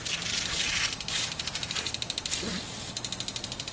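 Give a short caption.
Water spraying from a garden hose sprinkler in a steady hiss, louder in spells as a dog bites and splashes at the jet.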